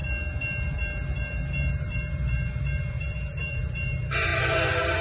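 Nathan K5LA five-chime air horn on an EMD F59PHI diesel locomotive, sounding one long blast about four seconds in, over a steady low rumble.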